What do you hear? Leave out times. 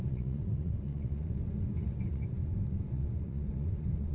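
Steady cabin rumble of a Boeing 777-300ER taxiing, its GE90 engines running at low thrust with the airframe and wheels rolling, heard from a window seat beside the engine. A faint steady high tone runs under the rumble.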